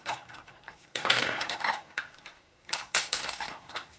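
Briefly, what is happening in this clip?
Chrome wire guard of a 1970s AEPI desk fan clinking and rattling as it is handled during disassembly, with scattered clicks and scrapes of metal and plastic.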